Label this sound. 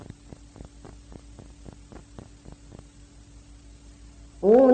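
recording hum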